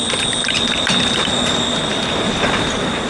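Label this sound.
ambience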